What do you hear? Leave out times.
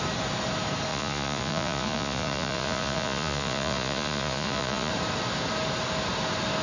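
Jet airliner noise: a steady whine over an even rumble, unchanging throughout.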